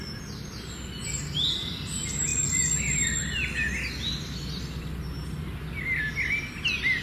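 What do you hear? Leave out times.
Several birds chirping and singing, with quick trills and short rising and falling whistles throughout, over a faint low steady hum.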